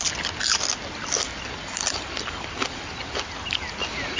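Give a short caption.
A man biting into and chewing a raw wild leek (ramp) bulb.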